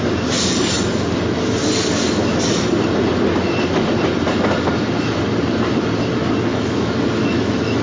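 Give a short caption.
Pakistan Railways passenger train running, heard from an open coach door: a steady rumble of wheels on rail.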